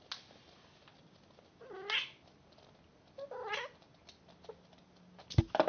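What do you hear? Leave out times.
Bengal cats making many short meows and chirps, some calls bending up and down in pitch.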